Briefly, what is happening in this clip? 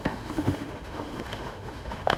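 A sheet of paper being handled, folded and creased by hand, giving soft rustles and a few short crinkling clicks.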